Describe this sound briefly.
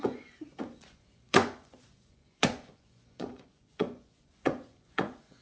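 Hands slapping down on a wooden dresser top as a capuchin monkey pulls a woman's hands, making them work like a puppet's.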